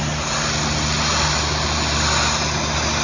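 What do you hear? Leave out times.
Hand-pumped IK Foam 9 foam sprayer hissing steadily as it lays pre-wash foam onto a car's body, with a low steady hum underneath.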